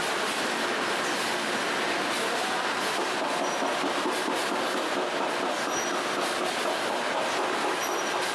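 Automatic detergent packaging line running: the steady clatter of vertical packaging machines and belt conveyors. From about two and a half seconds in, a regular clacking comes in at about three beats a second, the machines cycling as pouches are packed.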